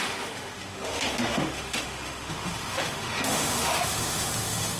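Metal pizza pan clattering against a toaster oven's wire rack as it slides in and out, a sharp clank at the start and then a few lighter knocks and scrapes.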